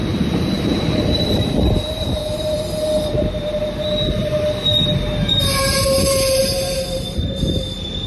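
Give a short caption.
GO Transit bilevel passenger coaches rolling past close by as the train slows, with a heavy rumble of wheels on rail.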